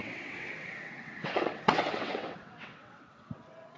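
Gunshots from a shooting range: two sharp shots about half a second apart, each trailing off in an echo, then a couple of fainter pops.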